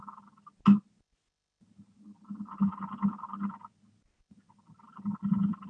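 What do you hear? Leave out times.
Substrate-borne vibratory courtship signals of a male Habronattus jumping spider, picked up by a phonograph-needle vibration sensor and played back as sound: intermittent buzzing bursts over a low hum, with scattered sharp clicks.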